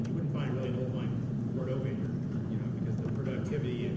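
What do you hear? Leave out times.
A man in the audience speaking, asking a question or making a comment, over a steady low hum.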